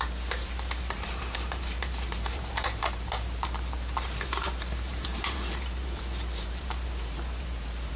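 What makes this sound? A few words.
screwdriver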